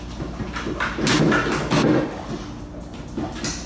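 A Vizsla rummaging with its head inside a cooler for a can of beer, with two louder knocking, rattling sounds about a second or two in.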